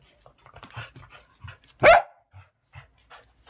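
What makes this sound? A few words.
dog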